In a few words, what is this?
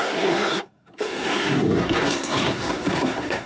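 jigsaw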